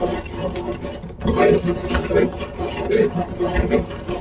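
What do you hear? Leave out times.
A utensil scraping and stirring in a cooking pot, with irregular knocks and clinks.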